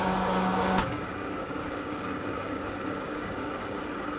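Metal lathe running during a spring (finishing) pass on a multi-start screw thread. A steady low hum ends with a sharp click about a second in, and the machine then runs on steadily.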